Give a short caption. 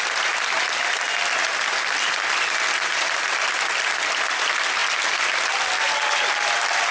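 Large theatre audience applauding.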